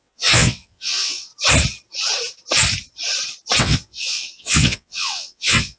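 Bhastrika pranayama (bellows breath): forceful, audible breathing with a hissy inhale and a heavier, sharper exhale alternating about once a second, six rounds.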